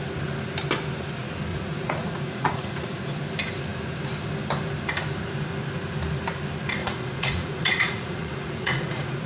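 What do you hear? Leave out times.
A long metal spoon stirring and tossing fried rice in a wok, clinking and scraping against the pan in scattered strokes.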